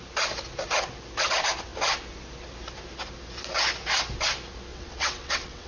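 Metal ruling pen loaded with fountain pen ink scratching across paper in short, quick strokes, about a dozen scrapes in two groups with a short pause between.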